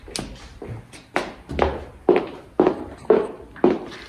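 Footsteps on a wooden floor at a steady walking pace, about two steps a second, growing louder about a second in.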